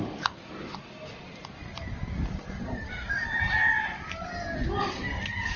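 A rooster crowing: one drawn-out call starting about one and a half seconds in and lasting a couple of seconds.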